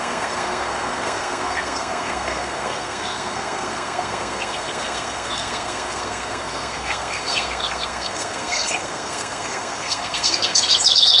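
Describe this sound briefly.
Birds chirping.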